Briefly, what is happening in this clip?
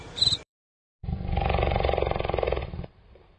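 Horses neighing.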